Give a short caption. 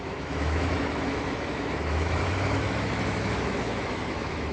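Mercedes OM442 V8 diesel engine running on a test pallet, its speed rising and falling a few times.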